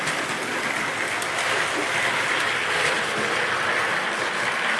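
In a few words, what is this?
steam train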